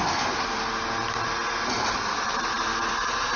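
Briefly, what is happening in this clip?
CNG Autocar ACX refuse truck with a Bridgeport Ranger automated side-loader, its engine running with a steady hydraulic whine as the arm works the carts.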